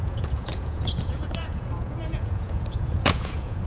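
A single sharp crack about three seconds in from a hockey stick striking during play on a sport-court rink, with a few lighter stick clicks before it, over a steady low rumble.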